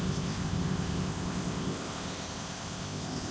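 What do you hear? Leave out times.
An engine running steadily, a low drone that holds its pitch.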